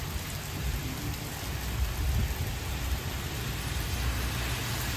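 Heavy rain pouring down onto a parking lot and parked cars: a dense, steady hiss with a deep low rumble underneath.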